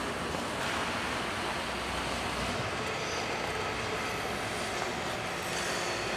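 Steady, even background noise of an indoor ice rink, with no distinct events standing out.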